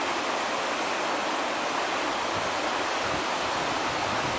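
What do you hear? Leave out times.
River rapids rushing around rocks: a steady, even rush of fast water.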